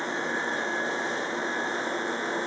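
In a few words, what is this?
hair clipper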